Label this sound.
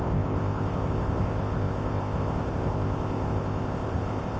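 ambient noise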